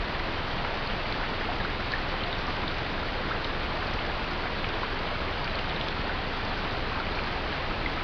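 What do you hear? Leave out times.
Steady rush of a shallow creek flowing past the camera, heard through a trail camera's hissy microphone, with a few faint ticks.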